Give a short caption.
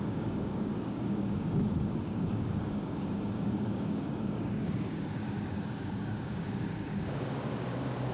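Car being driven, heard from inside the cabin.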